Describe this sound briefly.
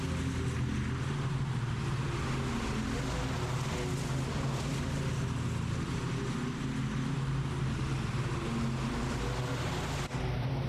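Small gasoline engine of lawn equipment, most likely a mower, running steadily at constant speed.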